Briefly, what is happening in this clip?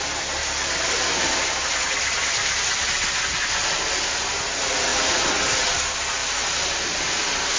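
An engine runs steadily.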